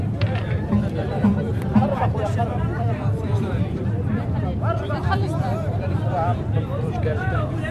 Place Jemaa El Fna, Marrakech, Maroc - Place Jemaa El Fna in the afternoon
During the day, snake charmers, people who shows their monkey, women who put henna on your hands, are in the place
Marrakesh, Morocco, 27 February, ~15:00